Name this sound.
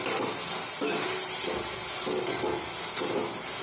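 spatula in pan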